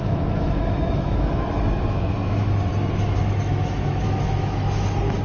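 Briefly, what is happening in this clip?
Chennai Metro train running, heard from inside the carriage: a steady hum and rumble of the train's motors and wheels on the rails.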